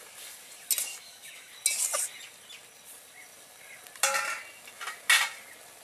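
Metal spatula scraping and clinking against a metal kadai while stirring boiled spinach, in separate strokes about a second apart, with two louder scrapes in the second half.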